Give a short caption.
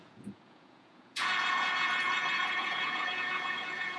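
Electric chain hoist motor whining in two runs.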